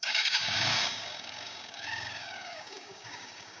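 Motorcycle engine starting suddenly about a quarter second in, loud for about a second, then settling into steady running with a rise and fall in pitch around two seconds in as the bike pulls away.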